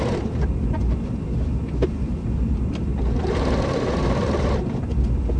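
Domestic sewing machine with a walking foot quilting through a layered pillow top (top, batting and backing). It runs briefly, goes quiet for about three seconds apart from a few light clicks, then runs again for just over a second.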